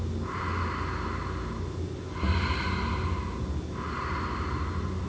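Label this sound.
breathing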